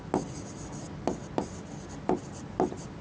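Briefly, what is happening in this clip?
Pen strokes on a touchscreen whiteboard: about eight short, irregular taps and ticks as a word is handwritten on the screen.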